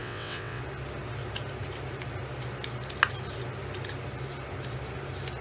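Cardstock being handled: faint rustling and creasing of a folded paper piece as it is bent and pushed into a slot, with one sharp tick about halfway through, over a steady low hum.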